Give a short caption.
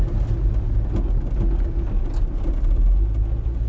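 Dodge Power Wagon's 360 cubic-inch V8 running on wood gas from an onboard gasifier while the truck is driven, heard from inside the cab: a loud, steady low drone mixed with road noise and occasional light clicks and rattles.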